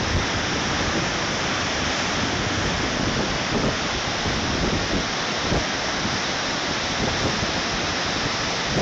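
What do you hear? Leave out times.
River rapids rushing.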